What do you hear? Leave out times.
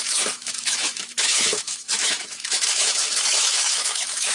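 Instant noodles boiling in a pot of water.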